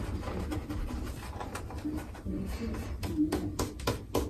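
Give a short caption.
Semogue Owners Club boar-bristle shaving brush working lather over a freshly shaved scalp: soft, scratchy brushing strokes.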